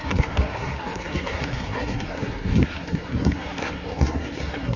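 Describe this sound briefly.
Mountain bike ridden over rough ground: steady tyre noise with irregular knocks and rattles from the bike, and wind buffeting the microphone.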